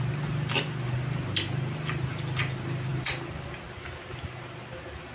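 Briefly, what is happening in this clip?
A person chewing a red grape close to the microphone.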